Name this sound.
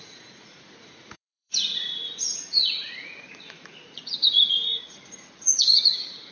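birds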